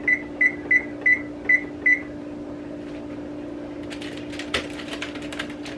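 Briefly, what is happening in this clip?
Frigidaire electric range's control panel beeping as its keypad is pressed to set a 2-hour timer.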